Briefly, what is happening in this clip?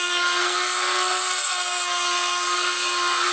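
High-speed rotary tool clamped in a homemade copy mill, running with a steady whine while its bit cuts a turning wooden lure blank, with the hiss of wood being milled over it.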